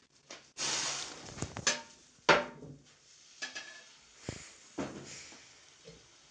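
Frying pan and china plate clattering as an omelette is flipped onto the plate and slid back into the pan: a brief hiss just under a second in, a sharp clack about two and a half seconds in, then a few lighter knocks.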